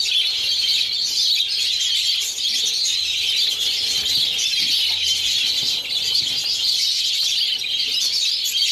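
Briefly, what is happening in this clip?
A large flock of budgerigars (budgies) chattering and chirping all together in a dense, continuous, high-pitched chorus, with wings flapping as birds fly about the room.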